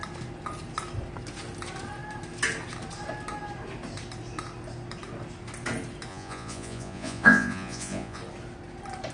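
A puppy playing with a ball toy hung from a metal stand: scattered clicks and taps of paws and the toy on a hardwood floor, with light metallic jangling of the stand, and one louder knock about three quarters of the way through.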